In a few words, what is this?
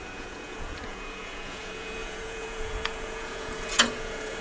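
3D printer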